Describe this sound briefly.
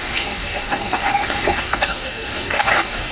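Light, scattered taps, clicks and rubs of hands pressing and seating a new cone in a 15-inch loudspeaker frame, over a steady faint high whine.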